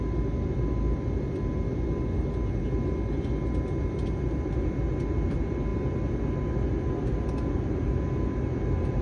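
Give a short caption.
Airliner cabin noise: the steady roar of the jet engines and airflow, with a steady high whine over it.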